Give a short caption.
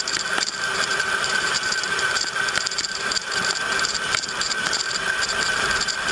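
RC crawler truck's motor and drivetrain running steadily as it drives over a rough dirt trail, a constant high whine with continuous rattling of the chassis and onboard camera gear.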